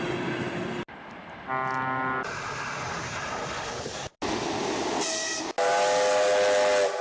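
A quick succession of short train clips with abrupt cuts: rumbling train running noise and two train horn blasts, a short one about one and a half seconds in and a longer, louder one about five and a half seconds in.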